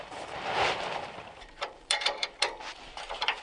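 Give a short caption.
Metal clanking, clinking and ratcheting as the steel track, bunks and legs of a portable sawmill are bolted together and adjusted with hand tools: many short knocks in an irregular run.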